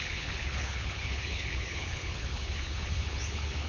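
Outdoor ambience: a steady low rumble and faint hiss, with one short rising bird chirp about three seconds in.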